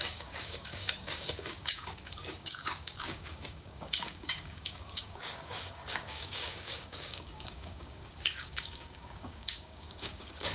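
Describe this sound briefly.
Close-miked eating: chewing and wet mouth sounds, with many sharp, irregular clicks, along with wooden chopsticks tapping a ceramic bowl.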